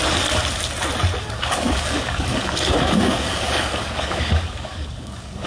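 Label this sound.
splash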